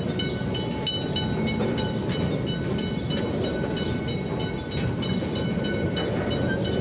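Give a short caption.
Grain hopper wagons rolling steadily over the level crossing, a continuous rumble and rattle of wheels on rail. Over it a McKenzie & Holland teardrop crossing bell keeps ringing in quick, even strokes while the gates are down.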